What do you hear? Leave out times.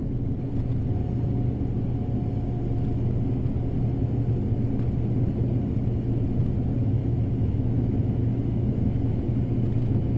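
Combine harvester running while shelling corn, a steady low drone of engine and threshing machinery heard from inside the cab.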